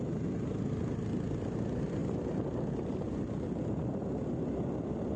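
A vehicle running along a rough road: a steady low rumble of engine and road noise with no sudden events.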